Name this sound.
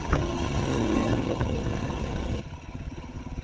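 motorcycle engine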